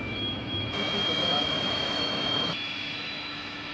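Steady high-pitched whine from engine-like machinery over a haze of outdoor noise and indistinct voices. The background changes abruptly about a second in and again near three seconds in.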